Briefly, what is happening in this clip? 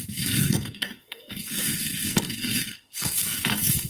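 Paint roller on a pole spreading thick black waterproofing coating over plywood: wet, sticky rolling strokes in an irregular run, with a couple of short pauses.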